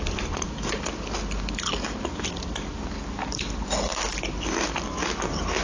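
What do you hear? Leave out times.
Close-miked eating sounds: a person chewing.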